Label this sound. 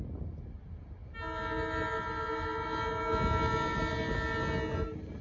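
train horn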